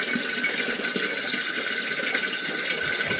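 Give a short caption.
Water running steadily into a container, with an even hiss and a faint steady tone.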